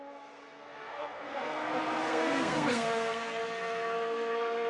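A high-performance sports car's engine and exhaust driving past fast: the engine note swells in over about two seconds, drops in pitch as the car passes about two and a half seconds in, with a single sharp crack at that moment, then holds a steady, loud note.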